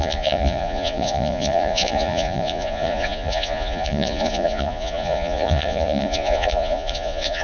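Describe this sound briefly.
Muffled underwater sound picked up by a submerged camera: water sloshing and gurgling around it, with scattered small clicks throughout and a few dull thumps.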